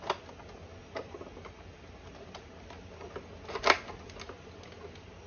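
Hard plastic toy helicopter handled and turned in the hands: a few faint scattered clicks and light rustles, with one sharper click a little before the four-second mark.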